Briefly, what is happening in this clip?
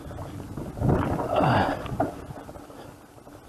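Muffled rattling and knocking of an electric mountain bike riding over a rough dirt singletrack, picked up by an action camera.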